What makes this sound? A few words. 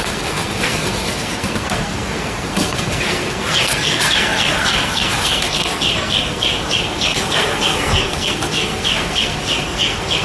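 bird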